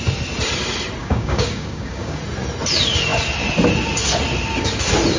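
Automatic carton case packer running, its pneumatic valves and cylinders venting compressed air in hisses: two short bursts, then a longer hiss of about two seconds starting about three seconds in, with a whistle that falls in pitch and then holds steady. Light mechanical clacks run underneath.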